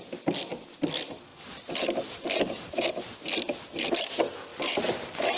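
Hand tool turning out the T30 Torx bolts on a car tailgate's top trim: a run of short rasping, clicking strokes, about two to three a second.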